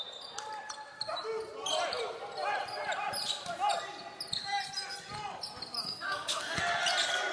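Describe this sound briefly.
A basketball being dribbled on a wooden hall floor, with players and spectators shouting.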